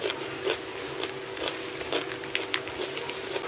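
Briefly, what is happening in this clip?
Eating sounds: open-mouthed chewing and wet lip-smacks with sharp clicks, and fingers pressing rice together on a banana leaf.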